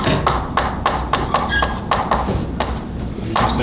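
Chalk writing on a chalkboard: a quick run of sharp taps and short scratches as the letters are drawn, about four a second, with a brief pause about three seconds in.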